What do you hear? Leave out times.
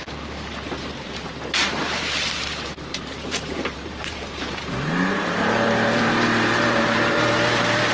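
Fishing boat's engine idling.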